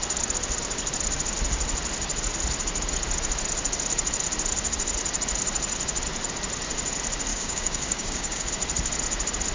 Salto de Castro, Paradela, Portugal - Salto de Castro
Salto de Castro, ambiencia diurna. Mapa sonoro do Rio Douro. Soundscape of Slato de Castro. Here the Douro meets Portugal for the first time. Douro River Sound Map
Zamora, Spain, 12 July 2010